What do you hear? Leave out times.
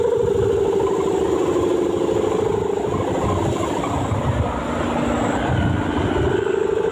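Kite hummer (sendaren) on a flying kite, its bowed ribbon buzzing in the wind with a loud, steady drone whose pitch wavers up and down as the wind presses on it.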